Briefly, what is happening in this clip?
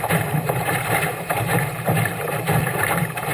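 Water rushing and splashing along the hull of a small sailing dinghy under way, with wind buffeting the microphone.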